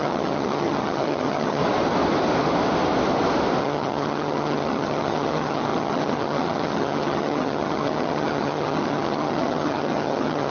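Hot thermal spring water running steadily from the fountain along its stone channel, an even rushing with no breaks.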